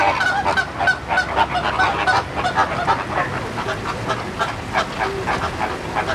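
A flock of birds calling: many short calls in quick succession, several a second, overlapping.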